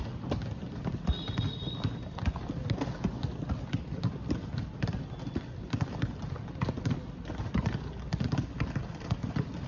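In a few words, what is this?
basketball bounce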